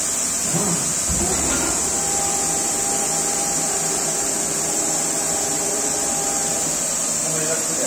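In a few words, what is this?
CNC machine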